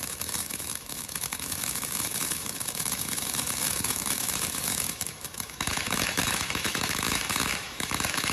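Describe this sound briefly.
Ground fountain firework spraying sparks, with a dense, continuous crackle.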